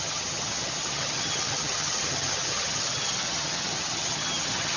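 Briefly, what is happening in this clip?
Shallow water rushing steadily across a concrete ford and spilling in small cascades between its concrete blocks: a steady hiss of running water.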